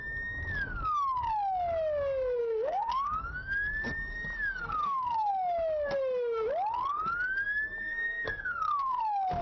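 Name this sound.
siren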